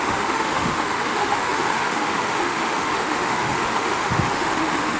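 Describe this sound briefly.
Steady whooshing room noise like a running electric fan, with a few faint soft bumps from hands tearing and crumbling dry roti on a plate.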